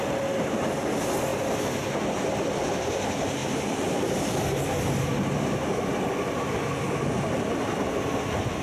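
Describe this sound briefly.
E4 series Max double-deck Shinkansen train running past on the elevated track.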